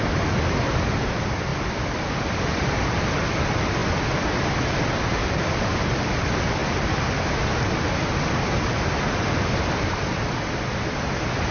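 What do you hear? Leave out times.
Steady rush of fast-flowing water in a valley stream.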